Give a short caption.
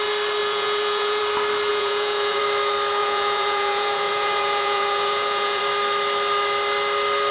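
CNC router spindle running at steady speed while its V-bit carves lettering into a wooden board: a steady whine made of several high tones over a hiss.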